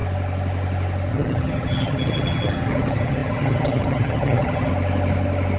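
Skid steer loader's engine running steadily at a constant pitch, with a few short bird chirps in the first half.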